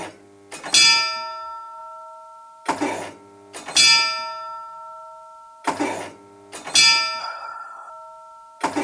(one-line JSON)
{"description": "belfry of stafsäter herrgård, recorded inside the belfry.\nstafsäter recordings.\nrecorded july, 2008.", "latitude": "58.29", "longitude": "15.67", "altitude": "106", "timezone": "GMT+1"}